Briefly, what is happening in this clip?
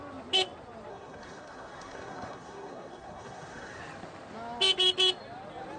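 Motorcycle horn beeping in short toots through stop-and-go market traffic.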